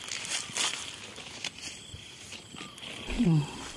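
Dry fallen leaves crackling and rustling underfoot, a few sharp crunches in the first couple of seconds. A little after three seconds in there is a short low vocal sound falling in pitch.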